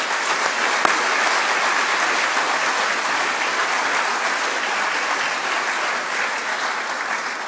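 Audience applauding steadily, with one sharp knock about half a second in.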